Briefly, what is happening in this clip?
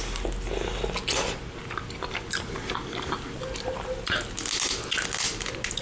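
A person chewing Dungeness crab meat, with small wet clicks and crackles.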